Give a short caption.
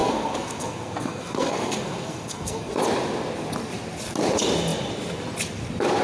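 Tennis rally.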